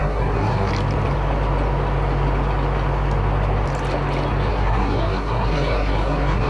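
Induction cooktop humming on a low setting, its low hum shifting in level a few times. Under it, a faint hiss of liquid as cornflour slurry is poured into thin sugar syrup and stirred with a wooden spatula.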